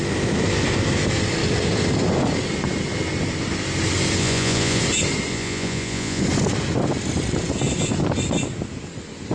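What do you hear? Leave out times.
A vehicle's engine running as it travels along a road, under heavy wind buffeting on the microphone.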